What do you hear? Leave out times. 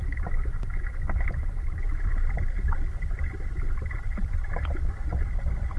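Water trickling at a garden pond, with small ticks and splashes.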